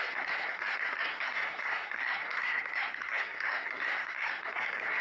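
Studio audience applauding: steady, dense clapping.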